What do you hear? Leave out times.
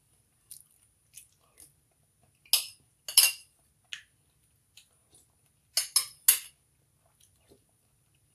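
Crunchy cereal (Cinnamon Toast Crunch with Raisin Bran) being chewed close to the microphone, in scattered groups of sharp crunches with quiet gaps between.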